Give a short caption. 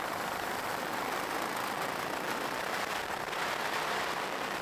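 Go-kart engine running hard on track, its pitch rising and falling with speed through the corners.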